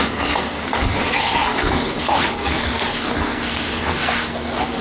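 Two dogs scuffling about on a fabric couch over a rubber toy: irregular soft scuffs and taps, busiest in the first half and quieter after.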